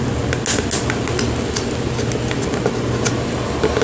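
Origami paper being folded and creased by hand: scattered faint crisp clicks and crackles of the paper, the two loudest close together about half a second in.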